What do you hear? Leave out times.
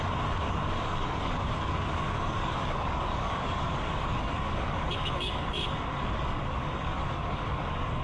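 Highway traffic: steady road and engine noise of moving vehicles.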